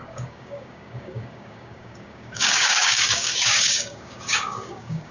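Foil trading-card packs rustling and sliding against one another as they are dealt by hand into two stacks. The first half holds only a few faint ticks. About halfway in comes a loud rustle lasting about a second and a half, then a shorter one near the end.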